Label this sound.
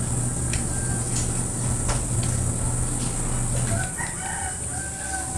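rooster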